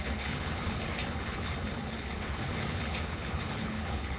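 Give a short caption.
Schwinn fan exercise bike being pedalled: its fan wheel whirs with a steady rush of air, broken by a few sharp clicks.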